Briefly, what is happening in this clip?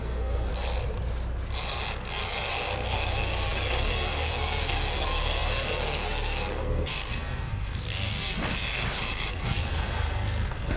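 Steady low rumble of a Bertram sportfishing boat's engines under way, with the wake rushing and hissing past the stern.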